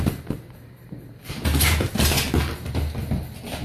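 Kittens pouncing, their paws thudding and scuffling on the floor and against the wall: a short burst at the start, then a longer flurry of scrabbling and thumps through the middle.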